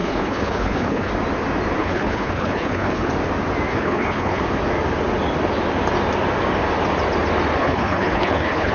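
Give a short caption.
Steady outdoor rumble with a low, even diesel engine drone from a passing Rhine cargo barge, and a few faint bird chirps.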